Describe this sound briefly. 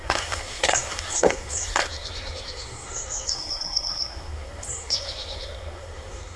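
Small songbirds singing short, repeated trilling phrases in a forest, over a low steady rumble.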